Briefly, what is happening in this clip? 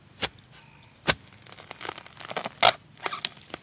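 A young bamboo shoot being chopped out at its base with a blade: about a dozen irregular sharp chops, with crackling and rustling of dry bamboo litter.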